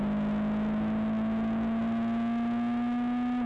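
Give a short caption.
Acura RSX Type-S's K20A2 2.0-litre four-cylinder engine under hard acceleration, heard loud from inside the cabin.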